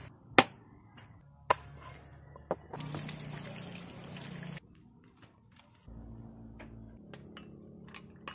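Water pouring in streams onto snail shells and leaves in a metal colander, a steady rush lasting about two seconds near the middle. Before it come a few sharp clicks, about one a second, and after it a quieter low steady sound with light ticks.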